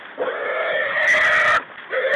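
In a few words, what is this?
hog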